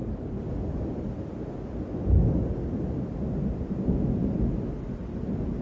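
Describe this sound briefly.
Wind buffeting the camera's microphone.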